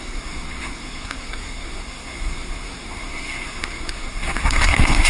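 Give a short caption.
Canoe drifting and paddled through a shallow river riffle: water rushing and lapping against the hull.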